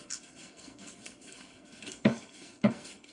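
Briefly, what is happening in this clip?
Fillet knife cutting a yellowfin croaker on a wooden cutting board: a run of small scrapes, clicks and crackles as the blade works through skin and along the bones.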